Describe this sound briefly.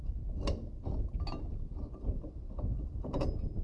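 Irregular metal clinks, knocks and scrapes as a steel pin is worked through the rod-end clevis of a John Deere MX10 rotary cutter's hydraulic lift cylinder and its lift arm, over a steady low rumble of wind on the microphone.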